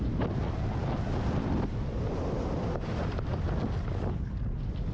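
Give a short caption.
Wind buffeting a ski camera's microphone during a fast descent, a steady loud rumble. Under it, skis hiss and scrape over packed snow, with a few short scrapes as the edges bite in the turns.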